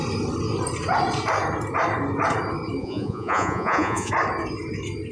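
A dog barking: about seven short barks in quick twos and threes, stopping shortly before the end.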